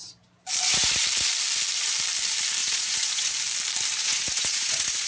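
Sliced peppers, red onion and garlic dropped into hot oil in a stainless steel skillet: a loud sizzle starts suddenly under half a second in and carries on steadily, with a few light knocks as the vegetables land and are moved about.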